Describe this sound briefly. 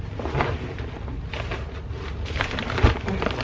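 Grocery bags and their contents being handled: a string net bag and a canvas tote rustling.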